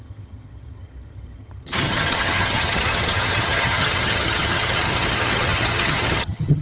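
Tap water running onto sealed plastic food pouches in a stainless steel sink: a steady rush that starts suddenly about one and a half seconds in and cuts off near the end, followed by a few low thumps.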